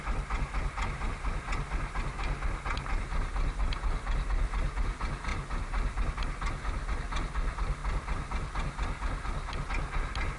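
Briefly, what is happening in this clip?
A small fishing boat's engine running steadily with a fast, even chugging pulse.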